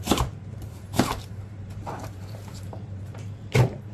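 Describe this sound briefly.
Chef's knife cutting through bok choy stalks and knocking on a plastic cutting board.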